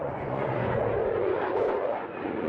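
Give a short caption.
Jet engine noise from two fighter jets, an F-16 and a MiG-29, manoeuvring overhead.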